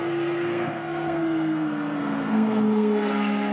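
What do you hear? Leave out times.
Several cars' engines at once, driven hard through a corner at the Nordschleife. Their notes overlap and rise and fall as they ease off, shift and accelerate out.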